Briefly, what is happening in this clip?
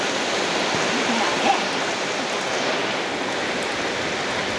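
Heavy rain falling steadily, an even hiss.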